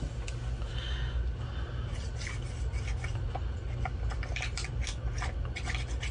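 Paper and craft materials handled on a work surface while glue is applied: scattered light clicks and rustles, clustered about four to six seconds in, over a steady low hum.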